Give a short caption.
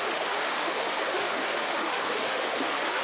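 Shallow stream running over rocks, a steady, unbroken sound of flowing water.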